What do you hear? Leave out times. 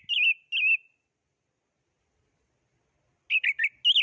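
Orange-headed thrush (anis merah) singing two short warbled phrases of about five quick whistled notes each.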